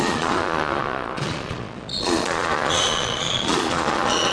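Squash rally: the ball is struck by rackets and knocks off the court walls several times. From about two seconds in, shoes squeak on the court floor.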